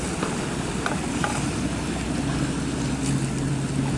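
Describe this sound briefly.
Fast passenger ferry under way at speed: rushing, splashing water from its hull and wake over a steady engine drone.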